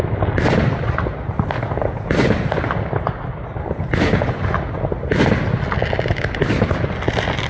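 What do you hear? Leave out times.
Aerial fireworks bursting: a dense, uneven run of bangs and pops all through.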